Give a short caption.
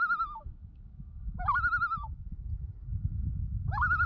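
Common loon giving its tremolo call over and over.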